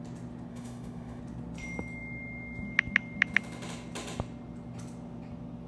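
Four quick, sharp key-press clicks from an Android phone's on-screen keyboard as a four-letter word is typed, about half-way through. Underneath is a low steady hum, and a thin steady tone runs just before the clicks.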